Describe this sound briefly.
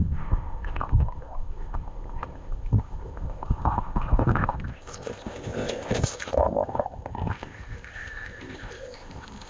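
Water sloshing and gurgling against a GoPro on a snorkel mask while the wearer swims, with irregular knocks and rumbles.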